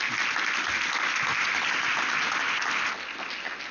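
Audience applauding at the end of a talk, many hands clapping, loud at first and dying away about three seconds in.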